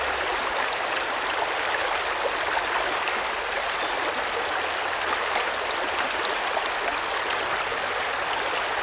Merri Creek, Northcote, Victoria - Running creek and train tracks
This is recorded on the bank of the small Merri Creek, running through Northcote. Clear sunny spring day, there is a moment where the train squeeks around the bend, travelling slowly between stops.
Recorded using Zoom H4n, standard stereo mics.